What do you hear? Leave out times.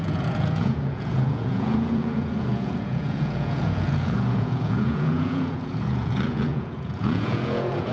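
Monster truck engine revving hard over and over, its pitch climbing and dropping as the throttle is opened and let off, with a couple of brief lulls.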